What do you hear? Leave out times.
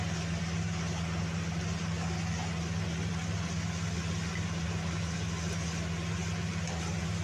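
Steady low mechanical hum with a faint hiss underneath, and a few light clicks of a spatula against a nonstick frying pan as chicken is stirred.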